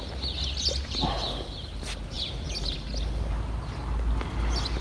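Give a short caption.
Small birds chirping over and over in short high calls, with a few light footsteps or clicks on stone paving and a steady low rumble underneath.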